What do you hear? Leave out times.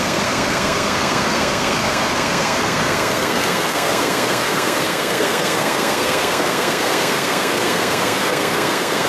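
A loud, steady rushing noise like a waterfall or fast stream.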